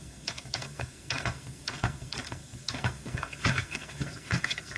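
Typing on a computer keyboard: irregular key clicks, a few a second, stopping shortly before the end.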